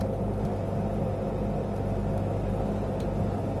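Steady electrical hum of running vintage television camera and control equipment, several steady tones held over a low haze, with a couple of faint clicks.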